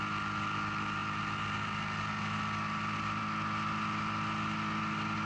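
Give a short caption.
BMW E36 M3 race car's inline-six engine running hard, heard from inside the stripped cockpit with road and wind noise.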